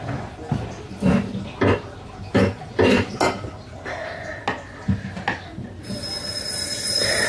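Eating sounds: a plastic spoon scraping and knocking on a plate, with mouth noises, as a run of short sounds between a half and three and a half seconds in. A steady high hiss with a thin whistle in it starts about five and a half seconds in.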